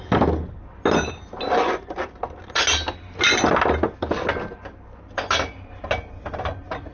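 Metal clanks and clinks as a VW Rabbit front steering knuckle and steel tube press blocks are knocked together and set on the bed of a hydraulic shop press: a string of irregular knocks, some ringing briefly.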